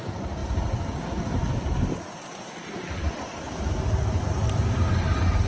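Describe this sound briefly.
Moving vehicle and road noise with wind buffeting the microphone.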